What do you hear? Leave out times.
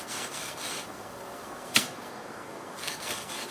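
A wooden stick jabbed into hard, dry, cracked soil.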